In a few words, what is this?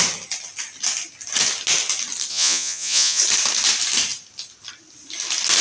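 plastic wrapping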